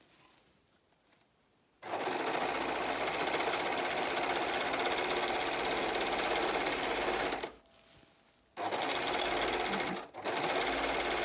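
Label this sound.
serger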